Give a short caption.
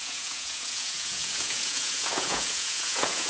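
Roe deer steaks and potato slices sizzling on a hot ridged griddle pan over high heat.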